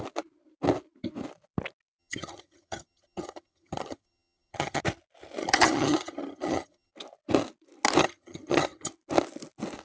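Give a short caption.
Reshaped ice (refrozen purple-coloured shaved ice coated in matcha powder) being bitten and chewed.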